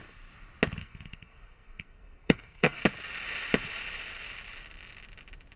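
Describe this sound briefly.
Fireworks going off: a long run of sharp bangs from launches and aerial bursts, often in quick strings of several.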